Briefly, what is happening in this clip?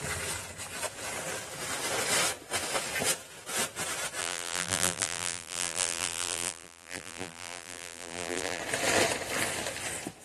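Cloth rag rubbing and wiping over a car's rear wheel hub, spreading copper grease on the hub face, in faint, irregular scratchy strokes.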